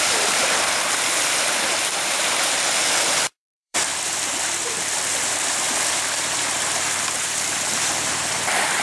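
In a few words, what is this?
waves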